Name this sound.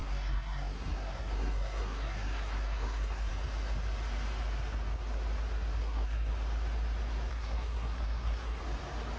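wind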